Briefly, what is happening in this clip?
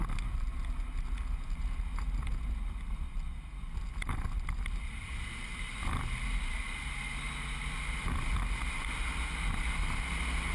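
A truck driving steadily along a road: a continuous low rumble of engine and tyres with wind noise on the microphone, and a few faint knocks.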